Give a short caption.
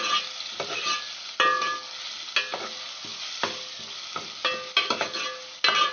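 Ginger-garlic paste and onions frying in ghee, sizzling steadily, while a spoon is stirred round the pan.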